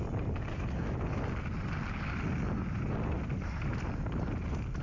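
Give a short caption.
Wind buffeting the camera microphone as an enduro mountain bike is ridden fast down a dirt trail, with a steady rush of tyre and wind noise broken by many short knocks and rattles from the bike over rough ground.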